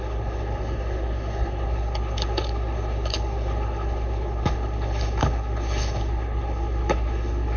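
A few sharp clicks and taps from handling a DVD set's plastic disc trays and case, the loudest a little past halfway, over a steady low hum.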